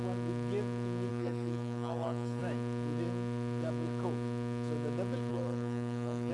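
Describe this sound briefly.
Steady electrical mains hum, one low buzzing tone with a stack of higher overtones, holding unchanged throughout.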